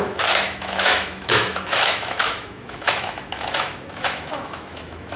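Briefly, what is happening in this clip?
Nerf Delta Trooper dart blaster being primed with its top slide and fired over and over.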